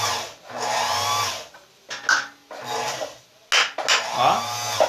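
Electric motor of a Singer Precisa household sewing machine whirring in short runs, about four times, as the foot pedal is pressed, with a few sharp clicks between them. The motor runs but the handwheel and sewing mechanism do not turn.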